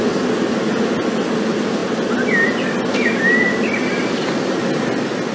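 Steady low hum of honeybees from an open hive during a brood-frame inspection. A short chirping bird call comes a little before halfway, and a light click near the end.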